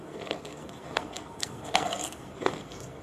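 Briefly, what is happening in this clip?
Banslochan (tabasheer, bamboo silica), soft soaked small pieces mixed with big dry ones, being bitten and chewed.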